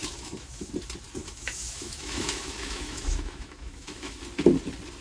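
Perlite granules rattling and sliding in a perforated metal colander as it is shaken and tipped out, with a louder knock near the end.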